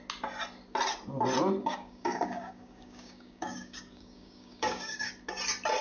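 Metal utensil clinking and scraping against a bowl while mixing, in a run of short irregular bursts that stop near the end.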